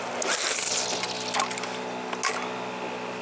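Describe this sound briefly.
A cast with a spinning rod and reel.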